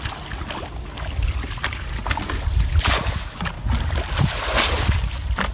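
Water splashing in a series of sloshes as a plastic bucket scoops muddy water and flings it out, bailing a shallow pond; the splashes come louder and closer together from about two and a half seconds in.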